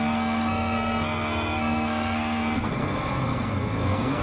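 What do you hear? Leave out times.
Supersprint race buggy's engine running steadily at low revs.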